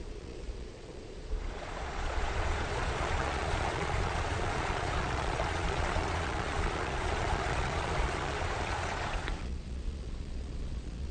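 Running water of a small stream, a steady rushing hiss that cuts in about one and a half seconds in and cuts off abruptly near the end, over a faint low rumble.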